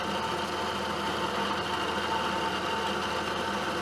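Milling machine running a carbide end mill through a metal block, a steady machining whir with a constant tone. It is a light cleanup pass of about ten thousandths on the side walls.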